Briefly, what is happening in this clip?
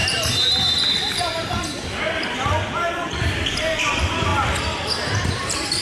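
A basketball bouncing on a hardwood gym floor, with the voices of players and onlookers echoing through a large hall. A few short high squeaks come through now and then.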